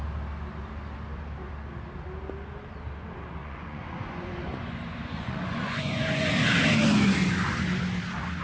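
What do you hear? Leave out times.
A string of cars passing close by at speed, about four pass-bys one after another, one of them a Renault Mégane RS hatchback. Each engine note rises in loudness and falls in pitch as the car goes past.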